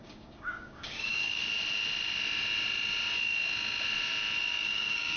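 A small electric motor starts about a second in, winding up briefly and then running with a steady, high-pitched whine.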